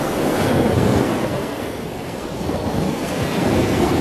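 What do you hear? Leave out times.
Sea surf: waves rushing and washing.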